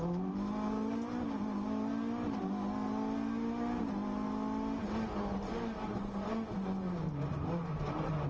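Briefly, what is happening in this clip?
Renault Clio RS rally car's four-cylinder engine heard from inside the cabin at stage pace, revving hard and shifting up through the gears with repeated climbs and drops in pitch.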